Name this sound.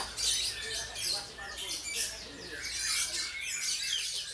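lovebird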